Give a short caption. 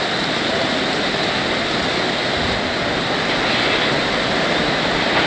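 A steady, even rushing noise with no pitch or rhythm, like rain or wind, holding the same level throughout.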